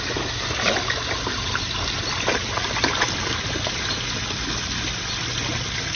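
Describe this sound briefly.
Pond water trickling steadily.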